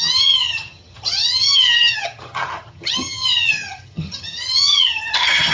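Orange tabby cat meowing four times, each meow about a second long and rising then falling in pitch, while it waits to be fed. A brief clatter follows near the end.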